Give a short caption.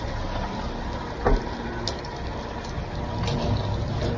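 Ready-mix concrete truck's diesel engine running steadily, broken by a few short, sharp knocks.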